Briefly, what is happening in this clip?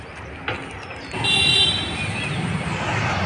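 Footsteps walking on a dirt road.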